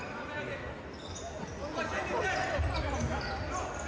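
Futsal ball thudding as it is kicked and bounces on an indoor court floor, the knocks echoing in a large sports hall, heavier from near the middle on.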